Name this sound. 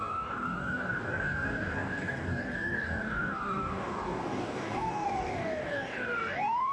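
siren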